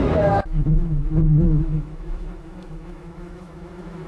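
Bees buzzing: a low, wavering hum that is strongest for about the first second and a half, then drops to a faint drone.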